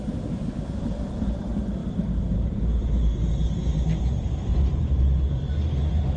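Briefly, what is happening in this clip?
Tram running by on street track.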